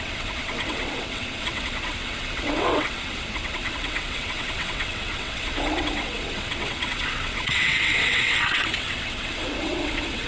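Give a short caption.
A puppy making a few short, low vocal sounds while playing, over a steady background hiss.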